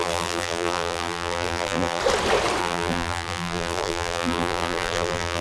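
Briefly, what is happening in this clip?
Water lapping and splashing in an uneven wash of small splashes, with a few louder surges.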